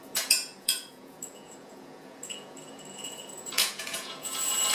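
Light metallic clinks and rattling from the anodized aluminium pull-through chain of a gun cleaning kit being handled: a few sharp clicks in the first second, then a longer jingling rattle near the end.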